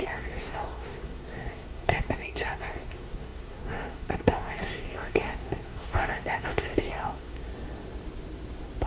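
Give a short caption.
A woman whispering softly, with scattered small clicks.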